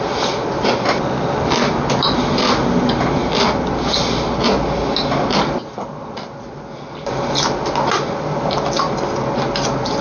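Close-up eating sounds from a man eating a beef bowl: chewing and mouth noises, with irregular sharp clicks of chopsticks and containers. The sounds drop away briefly about five and a half seconds in, then the clicking and handling resume as green onions are tipped from a plastic cup onto the bowl.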